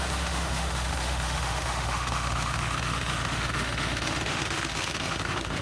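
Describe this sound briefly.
Hawker Fury ISS's Bristol Centaurus 18-cylinder sleeve-valve radial engine running at low power while the aircraft taxis past, with propeller noise over a deep, steady drone.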